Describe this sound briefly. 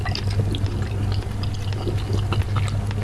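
Close-up eating sounds of a man working through a meatball and noodle soup: chewing, wet mouth noises and scattered short clicks of chopsticks and a spoon against a glass bowl, over a steady low hum.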